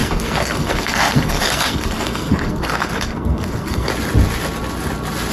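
Clear plastic bag crinkling and rustling as a small vinyl figure is worked out of it, busiest in the first couple of seconds, then quieter.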